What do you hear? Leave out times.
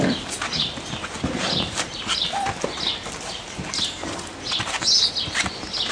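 A litter of puppies play-fighting: scuffling and scrabbling paws with many small taps and knocks, and short high squeaks now and then.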